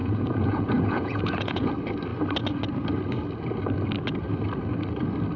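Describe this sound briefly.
Mountain bike riding over a rough, muddy dirt track, heard from a bike-mounted action camera: steady wind noise on the microphone and tyre rumble, with frequent clicks and rattles from the bike over bumps.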